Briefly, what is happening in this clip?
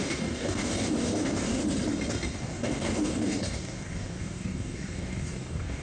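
Passenger train coaches passing close, their wheels clattering rhythmically over the rail joints.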